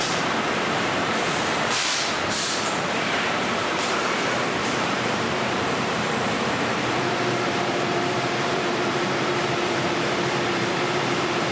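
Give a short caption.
HOMAG CNC machining center running a program.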